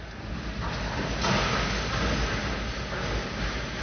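Empty autorack freight cars rolling past: a steady rumble and rail noise that grows louder about a second in.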